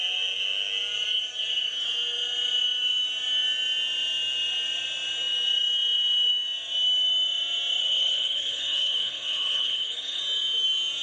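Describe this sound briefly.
High-pitched whine of a radio-controlled Airwolf scale model helicopter's engine and rotor, played back through computer speakers from two videos at once, so two whines at slightly different pitches overlap.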